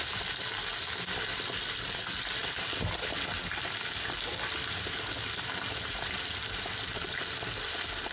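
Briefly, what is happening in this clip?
Floured fish pieces sizzling as they deep-fry in hot oil in a saucepan.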